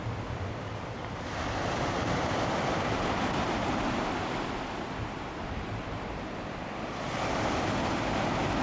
Small towns, Traffic Sound, Sound of the waves, Very Hot weather
Zoom H2n MS+XY
Fengbin Township, 花東海岸公路